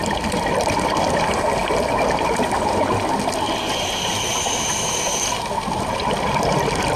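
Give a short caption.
Scuba diver breathing through a regulator, heard underwater through the camera housing: a steady muffled rush of water and bubbles.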